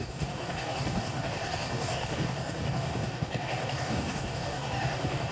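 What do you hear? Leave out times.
Passenger express train running at speed, heard from aboard a coach: steady running noise of wheels on rails.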